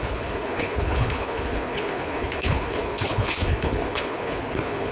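Small plastic clicks and handling noise of a Canon M50 Mark II's battery being taken out, turned round and pushed back into its compartment to latch, after it would not lock the wrong way in. Several scattered ticks and rattles.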